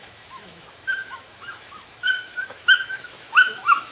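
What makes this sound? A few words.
puppy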